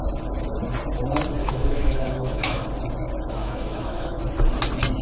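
A few sharp little clicks of small plastic and metal phone parts being handled, two close together about four and a half seconds in, as the display module of a Nokia TA-1034 is worked loose from its circuit board.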